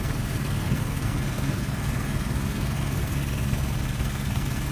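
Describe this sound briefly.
Helicopter in flight heard from inside the cabin.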